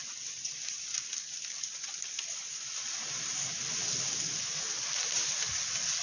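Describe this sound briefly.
Hailstones falling and pattering on the paving and ground.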